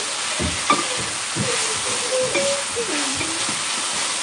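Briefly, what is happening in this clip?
Sliced yellow onions sizzling steadily in olive oil in a stainless steel pan, stirred with a wooden spatula that clicks and scrapes against the pan now and then. The onions are being sautéed until they turn translucent.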